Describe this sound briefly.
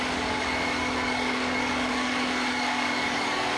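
Small three-cylinder engine of a 1996 Honda Acty kei truck idling steadily.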